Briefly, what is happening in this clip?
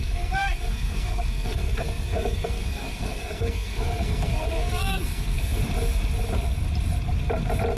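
Wind roaring on the microphone and water rushing along the hull of a Young 88 keelboat heeled hard over and sailing fast in strong wind, spray breaking off the bow. It is a loud, steady rumble, with crew voices calling out now and then.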